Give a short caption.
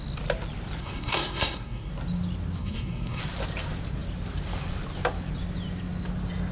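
Sharp, short knocks and clicks, several of them.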